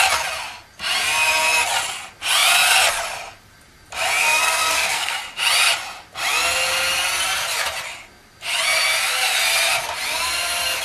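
Small electric drive motor and gearing of a toy RC car whining in repeated bursts of throttle, each a second or two long, its pitch rising and falling as it revs, with short pauses between. The rear-wheel-drive car is spinning its hard plastic wheels on a rug, which gives little traction.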